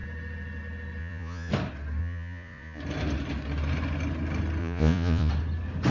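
McNeilus ZR automated side-loader garbage truck working a curbside cart: the engine hums steadily, then works harder from about three seconds in as the hydraulic arm lifts the cart. There is a sharp knock early on, and two loud bangs about five and six seconds in as the cart is dumped and shaken against the hopper.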